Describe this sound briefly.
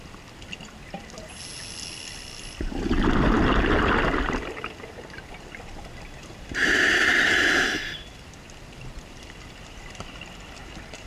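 Scuba diver breathing through a regulator underwater, heard as a slow cycle: a short hissing inhale through the demand valve.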